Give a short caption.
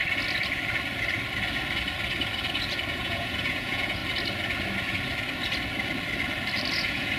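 Romanian 060-DA (LDE2100) diesel-electric locomotive's Sulzer engine running steadily a short way off as it shunts away from its coaches.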